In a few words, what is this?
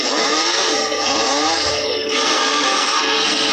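chainsaw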